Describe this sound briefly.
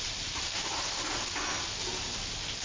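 Salmon fillet frying in browned butter and lemon juice in a frying pan: a steady crackling sizzle.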